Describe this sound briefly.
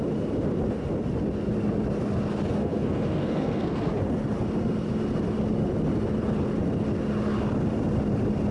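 2007 Triumph Sprint ST 1050's three-cylinder engine running at a steady road speed under loud wind rush.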